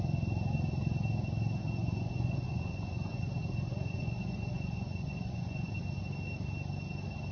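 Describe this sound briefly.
A motor vehicle's engine running and slowly fading away as it moves off, over a steady high-pitched whine.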